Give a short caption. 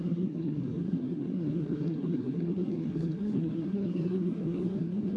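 Cabin noise of a Boeing 737-700 climbing just after takeoff: its CFM56-7B turbofans at climb thrust and the rush of air over the fuselage, a steady low roar heard from inside the cabin.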